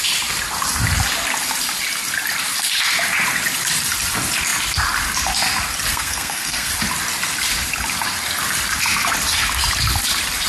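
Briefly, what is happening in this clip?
Water trickling steadily, as of a small stream, with a few sharp clicks or knocks here and there.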